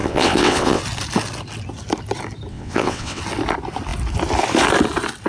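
Irregular rustling and scuffing of denim, with scattered light clicks, as a gloved hand rummages through jeans pockets.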